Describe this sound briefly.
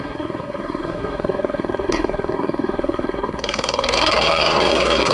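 Wood lathe running.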